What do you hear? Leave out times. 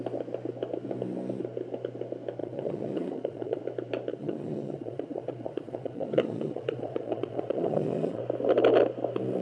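Pocket fetal Doppler's loudspeaker giving a whooshing hiss from the probe on a pregnant French Bulldog's belly.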